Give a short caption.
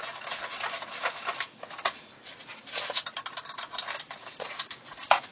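Socket ratchet clicking in quick, irregular runs as a bolt on the tractor's rock shaft arms is worked loose, mixed with small metal clinks of tools against the frame.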